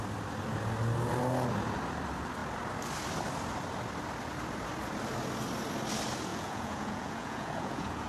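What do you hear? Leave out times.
City street traffic.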